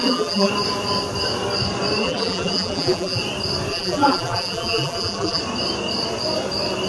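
Insect-like chirping in an even rhythm, about three and a half short high chirps a second, over a steady low rumble.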